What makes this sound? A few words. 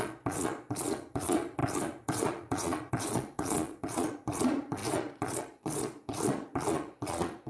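file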